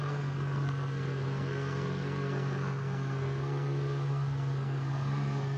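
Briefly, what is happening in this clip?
Small fishing boat's motor running steadily, a constant low hum with higher overtones.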